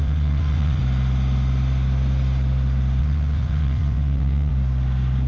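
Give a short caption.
Compact tractor engine running steadily while its backhoe digs and moves soil.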